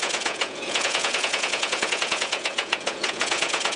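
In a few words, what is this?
power hammer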